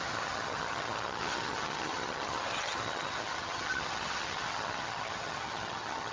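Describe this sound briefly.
A camera taking a series of photos: a short double beep.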